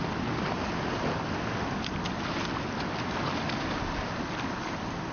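Surf washing over a shallow reef, with wind buffeting the microphone: a steady rush of noise with a few faint sharp ticks.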